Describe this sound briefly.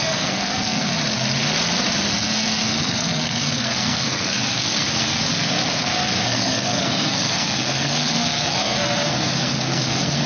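Several demolition-derby cars' engines revving up and falling back unevenly over a steady noisy roar, with an occasional knock as the cars ram each other.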